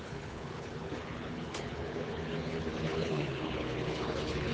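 A motor vehicle's engine running close by, getting louder, its pitch dipping briefly a little past halfway. There is one sharp click about one and a half seconds in.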